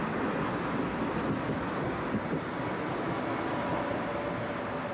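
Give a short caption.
Road traffic and a Tatra tram passing on a bridge.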